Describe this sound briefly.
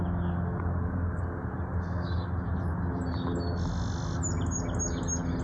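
Cessna 172 Skyhawk's piston engine and propeller droning steadily overhead, a low even hum. Birds chirp throughout.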